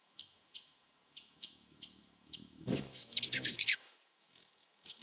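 Hummingbirds calling: sparse sharp high chips, then a loud burst of squeaky falling chatter about three and a half seconds in with a brief low hum under it, and a thin steady high note near the end.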